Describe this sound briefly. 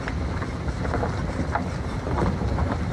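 Wind rumbling on the camera's microphone.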